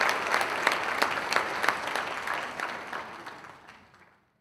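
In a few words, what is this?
applause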